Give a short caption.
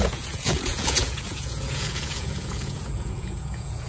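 Rustling plant foliage and a few light knocks and clicks as a rusty metal garden stake is handled among tomato vines, over a steady low rumble.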